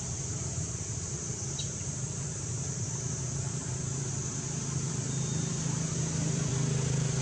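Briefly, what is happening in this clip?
Steady outdoor background noise: a constant high-pitched hiss or drone over a low rumble, with no distinct calls or knocks.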